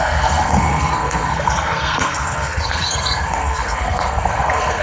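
Kick scooter rolling over concrete, with a sharp clack about two seconds in and another about four seconds in.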